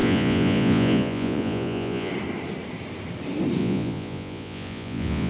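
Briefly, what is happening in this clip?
Steady machine noise that starts suddenly.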